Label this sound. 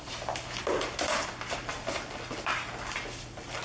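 dog claws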